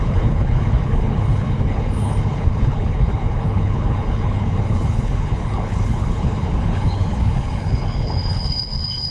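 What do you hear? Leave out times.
Freight train of open box wagons rolling past close by, a steady heavy rumble of wheels on rail.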